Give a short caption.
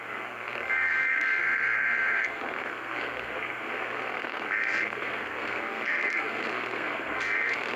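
Emergency Alert System SAME data tones received over an AM radio.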